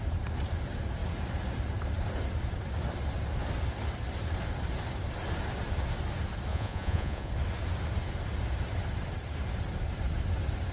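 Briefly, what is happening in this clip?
Steady low rumble of a long freight train of tank cars rolling past, mixed with the rush of heavy rain and wind.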